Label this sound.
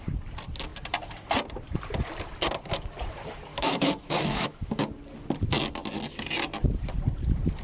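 wind noise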